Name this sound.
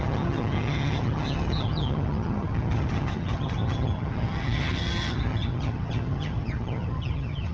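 myna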